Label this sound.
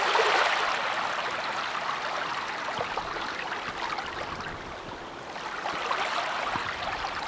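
sea waves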